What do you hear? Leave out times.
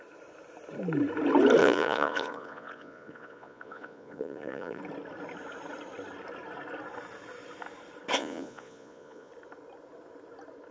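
Scuba diver's regulator exhaling underwater.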